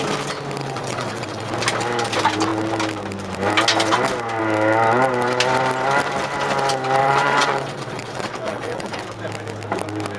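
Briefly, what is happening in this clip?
Volkswagen Jetta Mk2 rally car's engine heard from inside the cabin, running hard on a gravel stage.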